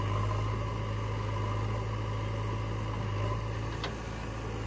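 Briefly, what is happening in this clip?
Diesel engine of a JCB 3DX backhoe loader idling steadily, an even low hum.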